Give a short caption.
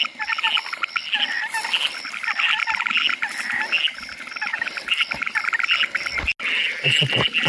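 A chorus of frogs calling: many overlapping, rapidly pulsed croaks.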